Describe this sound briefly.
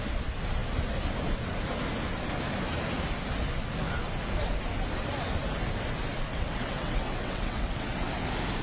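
Ocean surf breaking into a rock-walled pool and white water pouring over the rock ledges, a steady loud rushing. Wind rumbles on the microphone throughout.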